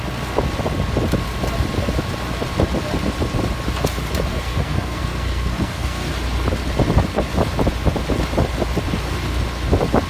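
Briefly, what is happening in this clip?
Wind buffeting the microphone over the steady low rumble of a motorboat running, with a faint steady whine.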